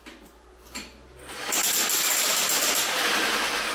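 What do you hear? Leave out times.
Makita HM1812 electric demolition hammer chiselling into hard rock.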